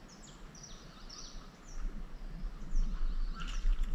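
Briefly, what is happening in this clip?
Small birds calling repeatedly with short, falling chirps.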